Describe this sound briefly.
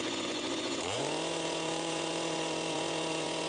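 Holzfforma G255 45cc two-stroke chainsaw, a Stihl MS250 clone, idling and being revved with the bar in the air.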